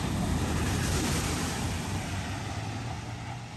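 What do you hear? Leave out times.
Van driving fast through a flooded ford.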